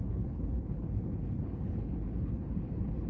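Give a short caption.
Cabin noise of an Airbus A320 in flight on its landing approach: a steady low rush of airflow and engine hum with a faint steady tone.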